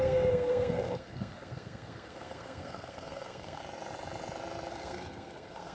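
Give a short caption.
CZEM Drill One electric dirt bike under way: its motor whine rises and falls in pitch with speed over a rough noise of wind and terrain.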